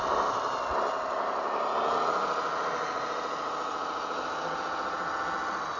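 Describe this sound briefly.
Scale RC truck's sound module playing a diesel engine idling steadily through a small speaker.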